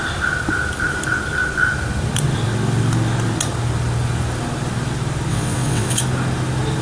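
Small hard clicks of parts being fitted into the magnetic brake side cover of a Daiwa PR100L baitcasting reel: three separate clicks, the sharpest near the end, over a faint low hum.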